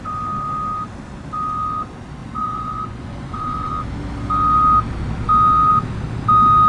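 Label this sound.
backup alarm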